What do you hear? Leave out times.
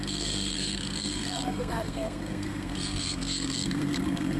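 Outboard motor running steadily at trolling speed.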